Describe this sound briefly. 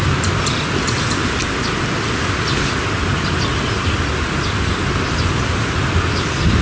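Rural outdoor ambience beside a field: a steady low rumble with a faint hiss, and scattered faint insect or bird chirps.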